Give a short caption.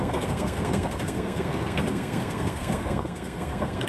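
Malcolm Moore narrow-gauge locomotive running down the line, heard from on board: a steady engine and running noise with no marked changes.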